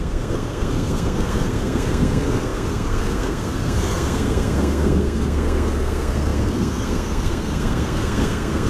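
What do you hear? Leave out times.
Motorcycle cruising at highway speed: a steady engine note under heavy wind rush on the microphone.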